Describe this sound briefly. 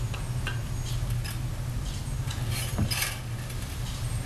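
Slack steel strings and metal hardware on a Fender Stratocaster clinking and rattling as the neck is lifted off the body and handled.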